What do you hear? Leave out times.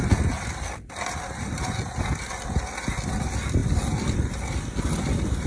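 Hand ice auger cranked round and round, its blades grinding and scraping as they bore a fishing hole through lake ice.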